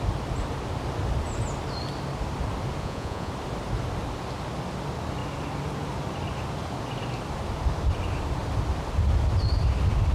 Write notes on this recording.
nel bosco delle cesane, col mio registratore digitale. ho equalizzato solo un po' le alte che alzando il gain al massimo tira su tutto il fruscio